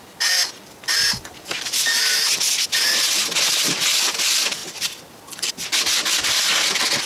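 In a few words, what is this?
drill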